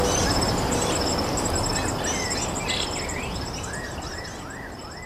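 Songbirds chirping, with a quick run of four rising-and-falling whistled notes near the end, over a steady high pulsing insect trill and a low rumble. All of it fades out gradually.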